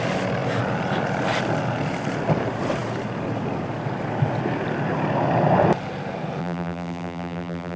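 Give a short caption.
Steady hum of a boat engine under wind and water noise.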